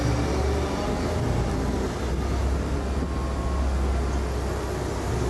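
Vintage HTM PCC tram passing close by on street track: a steady, loud rumble of wheels on rails and running gear, with a faint whine in it.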